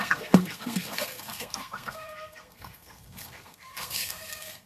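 Domestic poultry calling: a quick run of repeated calls at the start, then scattered short calls. A single sharp knock sounds about half a second in.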